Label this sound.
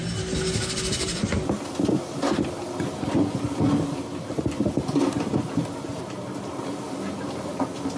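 stand mixer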